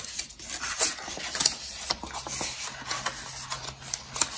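Sheet of white paper rustling and crackling as hands pick it up and fold it, in irregular short rubs and crinkles.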